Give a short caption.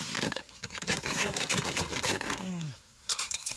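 Skim ice in a frozen-over ice-fishing hole being broken up and scraped out: a steady run of crunching, crackling and scraping, with a couple of short pauses.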